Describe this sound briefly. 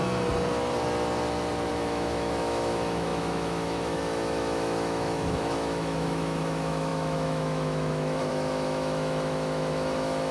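Yamaha MT-10's crossplane inline-four engine running at steady highway speed.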